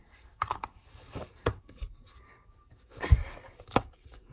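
A plastic slime container being handled and its clear plastic lid pressed on: a few scattered clicks and knocks, the loudest a dull thump a little past three seconds in.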